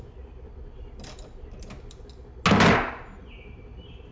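Hands handling battery cables and clamps at the engine: a few light clicks, then one loud knock a little before halfway through, with a short ringing tail.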